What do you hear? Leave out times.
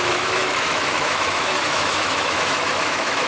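Farm tractor engine running steadily at close range, heard from the driver's seat as the tractor drives along.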